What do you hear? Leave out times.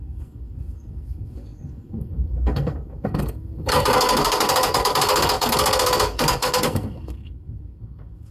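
1998 Dodge Dakota engine running at idle with its serpentine belt and pulleys turning, a low steady hum.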